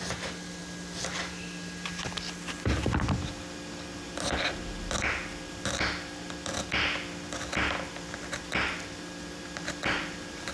Sound effects > Human sounds and actions
FOODCook onion chop two MPA FCS2
onion chop two
chop, onion, kitchen